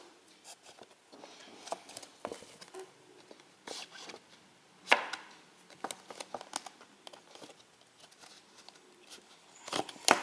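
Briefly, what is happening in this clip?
Hands handling a cardboard Blu-ray digipak and its discs: rustling and scraping of card and plastic as discs are worked out of tight cardboard slots.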